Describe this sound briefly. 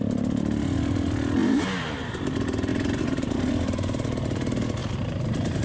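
Enduro dirt bike engine running under the rider on a rough, rocky trail. The throttle is worked on and off.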